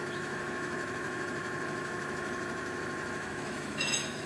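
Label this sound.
hydraulic ironworker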